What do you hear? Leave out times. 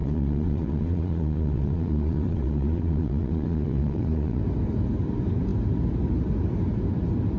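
Boeing 737-800 cabin noise in flight, heard from a window seat beside the wing: a steady, deep rumble of the CFM56-7B engine and airflow.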